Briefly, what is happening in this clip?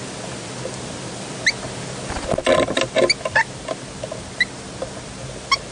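Rainbow lorikeet feeding on soft fruit close to the microphone: scattered small clicks and wet bites of its beak in the flesh.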